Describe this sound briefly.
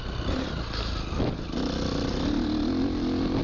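Motocross bike engine running under way, its revs rising and falling repeatedly as the throttle is worked.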